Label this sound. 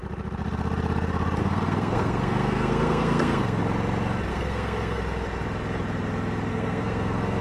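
motorcycle engine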